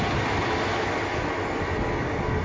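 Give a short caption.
Two coupled Class 153 diesel railcars pulling away from the platform and passing close by, a steady diesel engine note over the rumble of wheels on rail.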